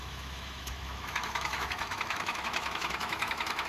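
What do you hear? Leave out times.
Farmall Super C tractor's four-cylinder gasoline engine running at idle.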